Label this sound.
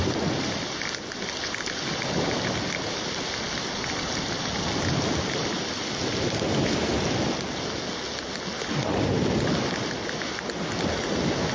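rain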